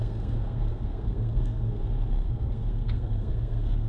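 Wind buffeting the microphone of a GoPro on a moving bicycle: a steady low rumble, with a single short click about three seconds in.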